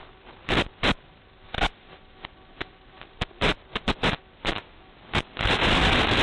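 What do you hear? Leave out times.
Irregular bursts of hissing radio static from an analog FPV video receiver's audio channel, cutting in and out suddenly over a faint steady hum.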